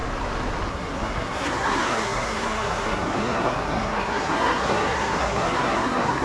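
Sea swell breaking against a rock ledge and washing back, a steady rush of surf.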